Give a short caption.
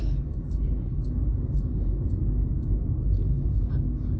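Low, steady road and engine rumble heard inside a moving car, with scattered light clicks.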